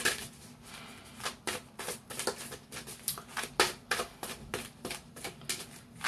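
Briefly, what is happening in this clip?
Deck of oracle cards being shuffled by hand: a dense, irregular run of quick card snaps and flicks.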